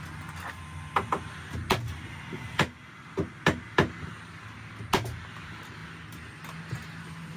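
Nail gun firing into a timber stud frame: about eight sharp, separate shots at an uneven pace, the loudest in the middle, over a faint steady hum.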